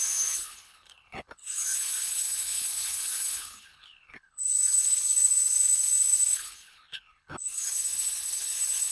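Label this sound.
drone motor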